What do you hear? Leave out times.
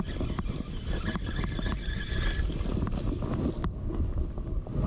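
Spinning reel being cranked.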